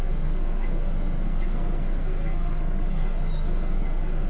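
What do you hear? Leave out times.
Scania bus under way, its diesel engine and road noise running steadily, with a few light clicks.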